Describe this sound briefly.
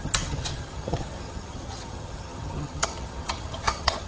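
Scattered sharp plastic clicks and taps as an RC truck and its pistol-grip radio transmitter are handled.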